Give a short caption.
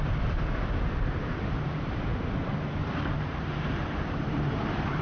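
Wind on the microphone over rough inlet water.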